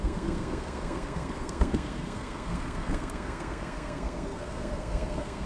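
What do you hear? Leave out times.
Bicycle tyres hissing over wet, puddled asphalt as the bike rolls along, with steady wind rumble on the microphone.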